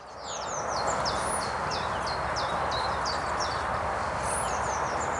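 Outdoor ambience fading in: a small bird calling a run of short, falling chirps, several a second, over a steady rushing background noise.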